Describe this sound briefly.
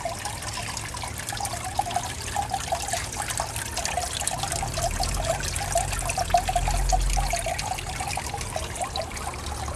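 Small tiered garden waterfall trickling and splashing steadily into a koi pond.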